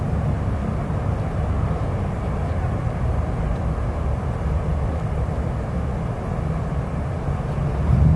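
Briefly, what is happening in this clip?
Steady low rumble of outdoor city noise.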